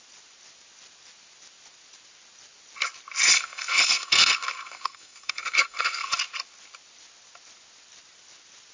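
Underwater camera knocked and scraped about on a sandy bottom: a cluster of sharp clicks, rattling scrapes and a couple of heavier knocks lasting about four seconds, over the steady hiss of the underwater recording.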